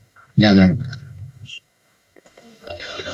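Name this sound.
voice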